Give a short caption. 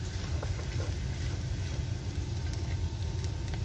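Silicone spatula scraping and tapping in a nonstick frying pan as mashed boiled potatoes are stirred, with many small clicks and scrapes.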